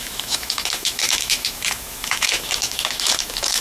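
Trading-card pack wrapper crinkling and crackling in the hands in a quick, irregular series of sharp crackles as it is worked at to tear it open; the wrapper is tough to open.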